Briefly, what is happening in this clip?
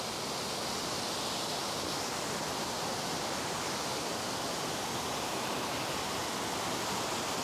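Rushing water of a brook's waterfalls and cascades, a steady full hiss from the brook running high after days of rain.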